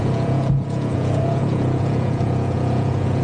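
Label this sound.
UTV engine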